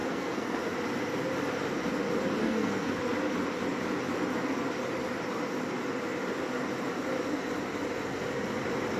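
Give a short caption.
Electric bumper cars running on a concrete floor: a steady motor hum with an even rolling noise, no collisions.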